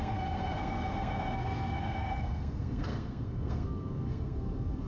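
Downtown Line MRT train running through a tunnel, heard from inside the car: a steady low rumble with a steady electric whine that stops about two and a half seconds in. Two short sharp clicks follow about a second later.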